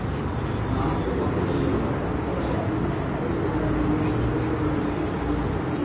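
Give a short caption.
Steady, even background rumble, low-pitched and continuous, like road traffic.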